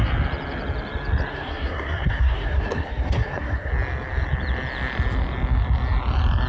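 Thunder Tiger GP25 glow engine on a distant RC plane in flight, heard as a faint, high, steady buzz whose pitch climbs near the end. The engine is running a little rich. Wind rumbles on the microphone underneath.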